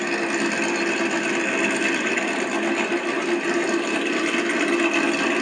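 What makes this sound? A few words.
motorcycle engine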